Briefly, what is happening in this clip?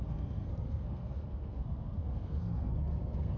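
Steady low road and tyre rumble inside a car's cabin while it drives along a highway.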